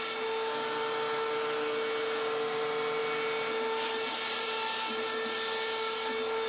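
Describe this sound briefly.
PhlatPrinter MKII CNC router cutting a foam sheet.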